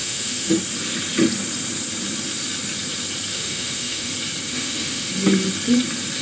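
Pointed gourd pieces and freshly added tomato frying in hot oil in a metal pan: a steady sizzle, with a few light knocks of the spatula as they are stirred.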